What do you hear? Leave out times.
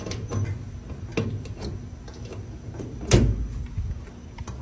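A key being pushed into and twisted in the small metal locks of cluster mailbox doors, one lock after another: scattered metallic clicks and scrapes, the loudest.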